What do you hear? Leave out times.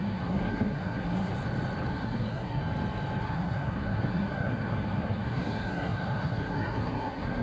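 Burlington Northern diesel locomotives running through the yard with a steady engine drone and a high whine.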